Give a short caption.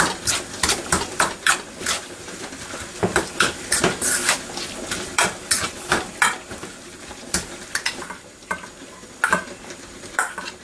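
A metal fork clinking and scraping against a stainless steel bowl in quick, irregular taps while tossing shredded cabbage with mayonnaise.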